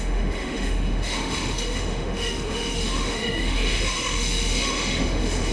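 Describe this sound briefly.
Electric multiple-unit train moving through the station with its wheels squealing on the rails: several high, overlapping squeal tones that swell and fade over a steady low rumble.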